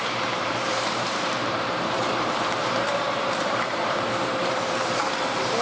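Indoor ice rink ambience during a hockey game: a steady rushing noise with a constant hum, and a few faint clicks from the play.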